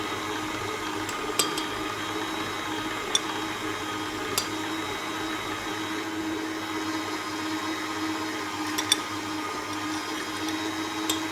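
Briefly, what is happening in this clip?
Electric stand mixer's motor running steadily as its dough hook kneads stiff bread dough in a stainless steel bowl.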